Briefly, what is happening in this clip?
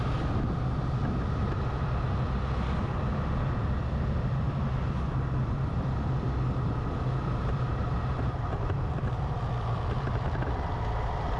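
Motorcycle engine running steadily at cruising speed, a constant low drone mixed with wind and tyre noise heard from on the moving bike.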